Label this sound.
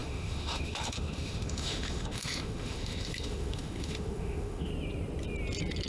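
bird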